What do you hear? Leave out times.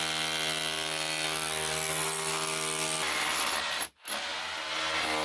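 Ridgid Octane cordless hammer drill running steadily in hammer mode, boring through a poured concrete wall.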